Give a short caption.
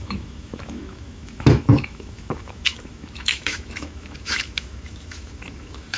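Close-miked eating of spicy instant noodles: chewing and slurping with many short, sharp crunchy bites.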